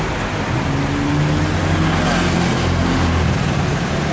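Motorcycle engine running steadily close by, its low hum shifting slightly in pitch, over a general background din.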